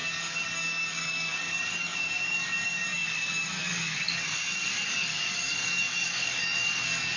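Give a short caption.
Oxy-LPG cutting torch burning through steel plate: a continuous hissing rush.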